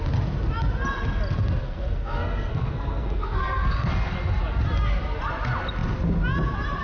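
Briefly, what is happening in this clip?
Volleyball play in a large indoor sports hall: players' voices calling out, and volleyballs being hit and bounced on the hardwood floor.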